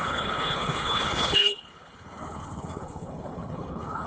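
Street traffic with a vehicle horn sounding, held for the first second and a half. The sound then drops off suddenly and the traffic noise builds up again.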